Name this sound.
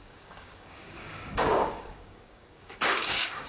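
chair assembly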